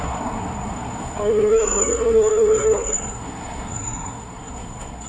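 Steady city traffic rumble with one long horn blast, held for about a second and a half starting about one and a half seconds in. The background then fades down toward the end.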